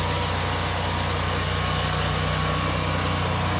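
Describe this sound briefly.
Stump grinder running.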